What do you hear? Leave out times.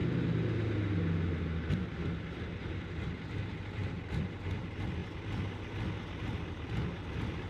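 Big engine swapped into a vintage tractor, running through open exhaust pipes.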